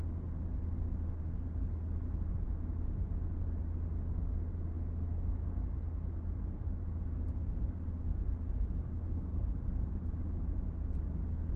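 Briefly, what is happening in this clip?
Inside a moving car with the windows closed: a steady low rumble of engine and tyre noise.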